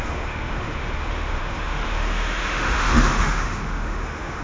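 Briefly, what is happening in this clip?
A car passing on a residential street.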